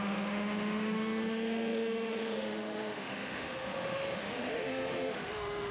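Several classic racing motorcycles passing close at high revs. Their engines hold a high pitch, waver about halfway through, then drop lower as they go by.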